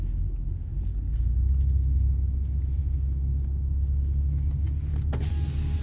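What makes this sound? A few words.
car engine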